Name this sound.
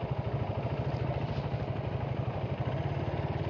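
motorcycle engine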